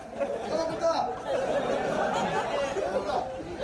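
Several voices talking and chattering at once.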